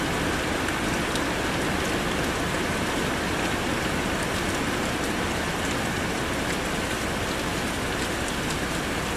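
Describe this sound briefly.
Steady rain of a thunderstorm downpour, falling as an even hiss with no distinct thunder.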